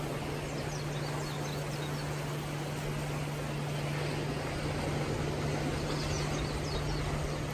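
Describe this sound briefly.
Engine of a small motorboat running at speed, a steady low drone, over wind and water noise, with a few faint high chirps.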